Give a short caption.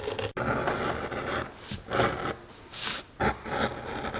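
Utility knife blade drawn through leather, a steady scratchy cutting drag.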